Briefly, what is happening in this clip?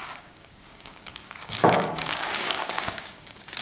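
Grey plastic mailing bag crinkling and rustling as it is handled and cut open with scissors.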